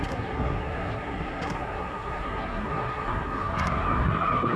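Jet airliner engines: a steady rumble, with a high whine coming in about one and a half seconds in and the sound growing louder toward the end.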